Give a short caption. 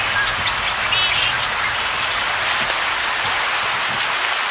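Outdoor woodland ambience.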